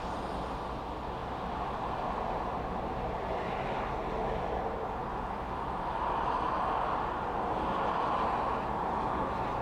Goss - Grove, Boulder, CO, USA - Roadside Balcony
5 February 2013, 18:00